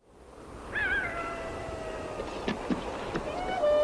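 A howling animal call: it wavers at first, then settles into one long, slowly falling note, and a second howl begins near the end. A few sharp clicks sound in between.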